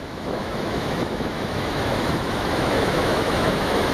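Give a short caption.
Steady roar of Iguaçu Falls: a great volume of water pouring over the falls and churning in the river below.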